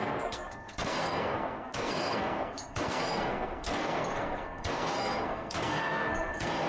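Springfield Armory 1911 Garrison .45 ACP pistol fired eight times in steady slow fire, about one shot a second, each shot followed by a long echoing decay.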